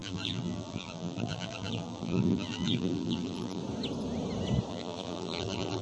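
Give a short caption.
Assorted wild birds calling.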